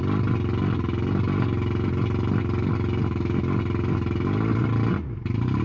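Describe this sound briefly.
1989 Mercury 100 two-stroke outboard motor running steadily at a fast idle of roughly 1200–1400 rpm.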